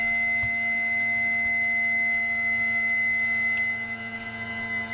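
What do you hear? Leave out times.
Sabreliner 65's hydraulic pump running in the cockpit: a steady high-pitched whine over a lower hum.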